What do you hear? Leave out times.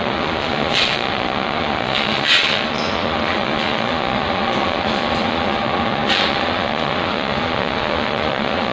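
Refrigeration condensing unit for a chiller cold room running: a steady mechanical hum with several held tones over a noisy whir. Four brief sharp clicks break through it.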